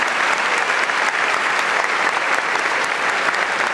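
Large audience applauding, steady sustained clapping with no break.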